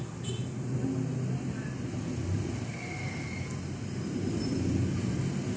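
Street traffic: vehicle engines running past in a steady low rumble, growing louder near the end as a jeepney passes close by.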